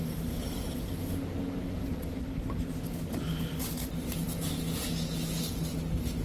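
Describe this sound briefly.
A knife is drawn through fiberglass ductboard and the cut strip is pulled away, making scattered short scratchy rasps. A steady low machine hum runs underneath.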